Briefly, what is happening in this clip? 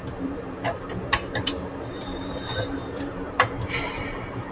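A few irregular light clicks and taps as a small screwdriver is handled against the metal chassis of an 8-track player, over a faint steady hum.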